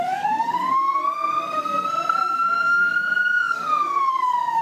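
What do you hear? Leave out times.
Vehicle siren wailing slowly.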